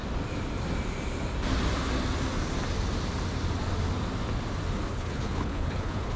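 City street traffic: a steady low rumble of passing vehicles, with a louder hiss that comes in suddenly about one and a half seconds in and holds.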